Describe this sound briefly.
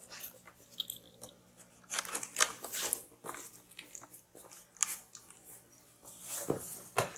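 Cardboard crackling and scraping in irregular short bursts as a cat shifts and rubs about inside a cardboard cat house.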